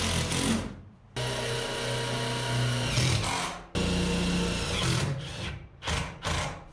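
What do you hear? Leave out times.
Cordless drill driving screws into 6-inch black steel stove pipe.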